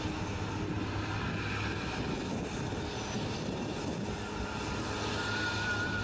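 Diesel engines of loaded heavy trucks climbing a steep grade, the nearest a three-axle Isuzu tronton, running under load with a steady deep drone and rumble. A thin higher whine comes in briefly about five and a half seconds in.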